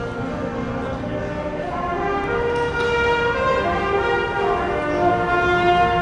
Erchong Floodway, New Taipei City - Band Practice
Band Practice, Beneath the viaduct, Rode NT4+Zoom H4n
New Taipei City, Taiwan